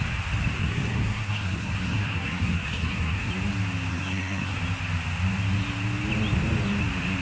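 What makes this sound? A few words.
engine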